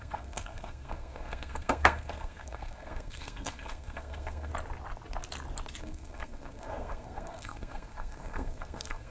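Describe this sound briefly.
Close-miked chewing and biting of mutton curry and rice eaten by hand, with frequent short clicks from the mouths.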